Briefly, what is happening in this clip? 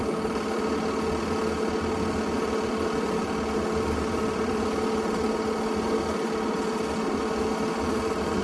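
Film projector running with a steady, unchanging mechanical hum.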